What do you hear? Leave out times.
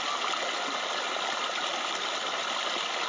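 Shallow creek flowing steadily over rocks and gravel in small riffles.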